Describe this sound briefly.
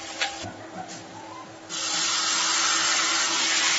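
A spoon clicks and scrapes in a cooking pan.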